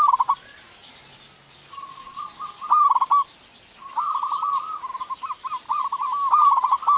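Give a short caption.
Local zebra dove (perkutut) singing.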